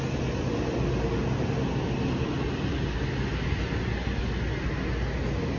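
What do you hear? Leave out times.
Kawasaki M8 electric multiple-unit train standing at the platform, its onboard electrical equipment giving a loud, steady hum.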